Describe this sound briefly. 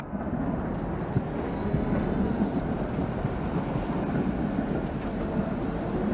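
Articulated Tatra KT8D5 trams passing close by on street track.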